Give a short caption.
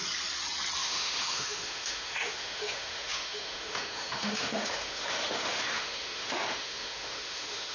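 Tap water running steadily into a bathroom washbasin.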